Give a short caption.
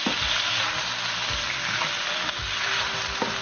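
Sea cucumber and vegetables sizzling in hot oil in a wok while being stir-fried with a flat spatula, which scrapes and knocks against the pan.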